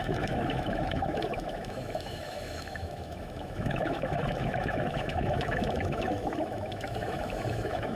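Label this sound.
scuba bubbles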